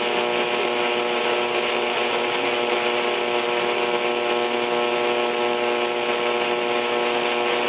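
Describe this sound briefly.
Distant AM station on 1260 kHz heard through a mini stereo system's AM tuner, with the programme faded down under loud, steady static hiss and a buzz of interference tones.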